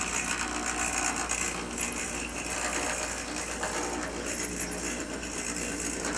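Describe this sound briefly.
HO-scale brass model of a Northern Pacific Z-7 Challenger steam locomotive running along its track, with the steady mechanical whir of its can motor and drive.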